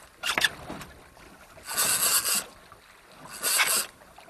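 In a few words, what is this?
fishing reel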